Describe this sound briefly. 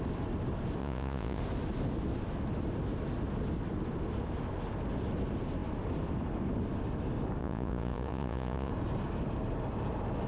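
A car driving: steady road, engine and wind noise with no change in pace.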